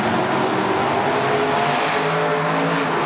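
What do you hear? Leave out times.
Two monster trucks racing, their supercharged big-block V8 engines revving hard, repeatedly rising and falling in pitch as they accelerate and back off.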